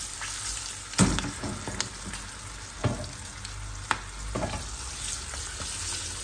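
Hot oil sizzling steadily as green chillies shallow-fry in a small aluminium pan, with kebabs deep-frying in a second pan alongside. About five sharp clicks and pops, the loudest about half a second in and about three and a half seconds in.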